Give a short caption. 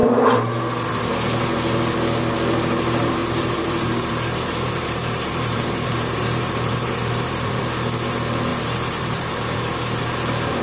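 Bandsaw running and cutting a thin wooden sheet, fitted with a blade much heavier than the job needs: a steady loud sawing noise.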